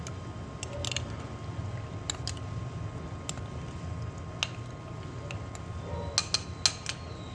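A metal spoon clinking and scraping against a small glass bowl while stirring milk, in scattered light taps, with a cluster of sharper clinks about six and a half seconds in. A steady low hum runs underneath.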